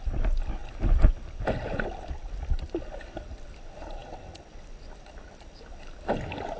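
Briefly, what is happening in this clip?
Muffled underwater water noise picked up through a GoPro's waterproof housing while swimming, with irregular low thumps and gushes of moving water.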